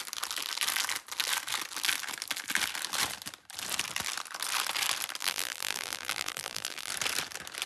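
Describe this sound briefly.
Clear plastic packaging crinkling as it is handled and pulled off a strip of small bags of diamond-painting drills.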